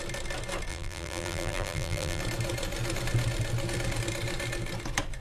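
Sewing machine running steadily as it stitches a seam through layered blouse fabric, stopping with a click about five seconds in.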